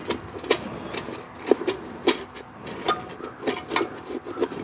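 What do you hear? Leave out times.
Parts clinking and clicking inside an aluminium 4L60E automatic transmission case as a gloved hand works at them.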